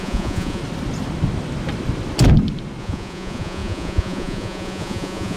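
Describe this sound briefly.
Hurricane wind and rain, a steady rushing noise.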